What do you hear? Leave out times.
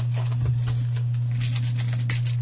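Trading-card pack wrappers torn open and crinkled by hand, in many short, sharp crackles scattered throughout, over a steady low hum.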